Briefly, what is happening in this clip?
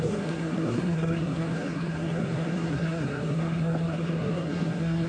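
Tractor engine running steadily while pulling a combined round baler and bale wrapper in a hay field: a constant drone.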